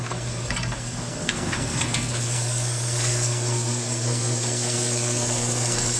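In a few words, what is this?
engine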